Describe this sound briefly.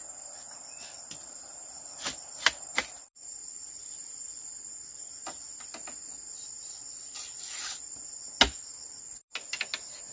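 Steady high-pitched insect chirring, like crickets, with scattered sharp clicks and knocks over it.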